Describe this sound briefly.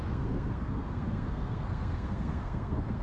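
Steady road noise of a car driving through city traffic: a low rumble with tyre hiss.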